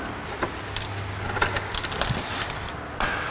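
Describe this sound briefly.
Hand tools clicking and knocking against the rusted lower radiator fasteners under the car, a few sharp irregular metal clicks.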